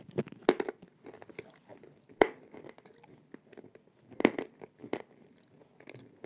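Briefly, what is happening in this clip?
Close-up crunching and chewing of a dry, crumbly substance eaten by the spoonful.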